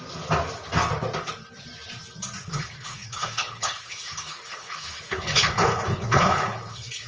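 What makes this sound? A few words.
tap water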